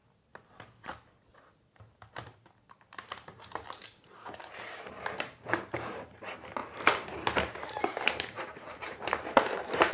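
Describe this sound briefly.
Stiff clear plastic blister packaging crackling and crinkling as it is pried and pulled open.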